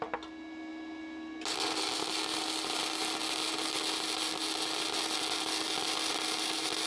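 Flux-core (gasless) wire welding on 0.7 mm steel sheet with a Parkside PMSG 200 A1 inverter welder. After a couple of light clicks, the arc strikes a little under one and a half seconds in and then runs on as a steady crackling sizzle with scattered spatter pops.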